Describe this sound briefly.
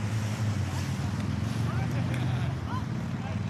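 Open-air park ambience.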